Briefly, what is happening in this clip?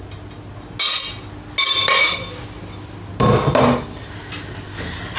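A metal ladle stirs chunky curry in a stainless steel pot.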